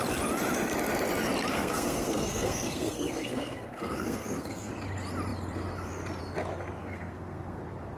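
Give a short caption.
Traxxas Rustler RC truck's electric motor whining in several surges as it is driven and throttled on and off, over the rustle of its tyres on dirt.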